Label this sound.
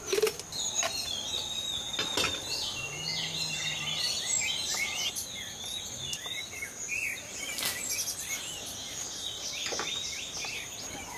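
coconut cracking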